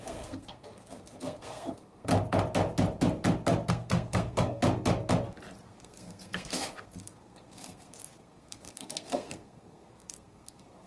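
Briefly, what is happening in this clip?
Kitchen prep on a wooden cutting board: scattered light clicks and rubbing of a knife and food on the board.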